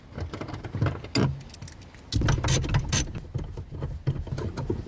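Socket ratchet clicking and metal clinks of socket and bolt as 14 mm seat-mounting bolts are undone, in irregular clusters of clicks.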